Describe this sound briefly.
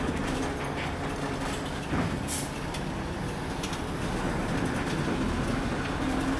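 Inside a LAZ 695T on the move, heard from the driver's cab: a steady running rumble and road noise with scattered rattles and knocks.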